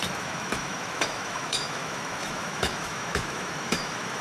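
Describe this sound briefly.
Machete blade striking and chopping palm-leaf stalks.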